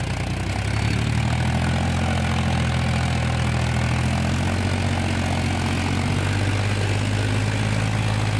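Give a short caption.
Tractor engine running steadily under load while working a flooded paddy field.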